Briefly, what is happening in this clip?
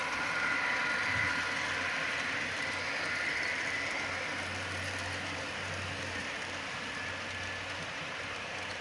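Model Union Pacific streamliner passenger train running past.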